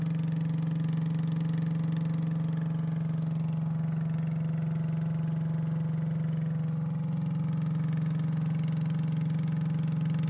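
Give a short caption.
Engine of a small motorized passenger boat running steadily under way.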